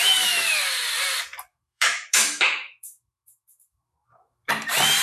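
Small cordless electric screwdriver with a nut-driver bit driving screws into the tiller engine's plastic shroud. It runs in a long whine of about a second and a half whose pitch falls, then gives two short bursts, then runs steadily again near the end.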